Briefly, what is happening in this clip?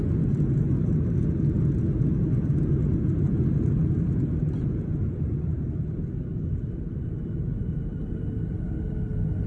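Cabin noise of a Boeing 737-800 rolling out on the runway just after landing: a loud, steady low rumble.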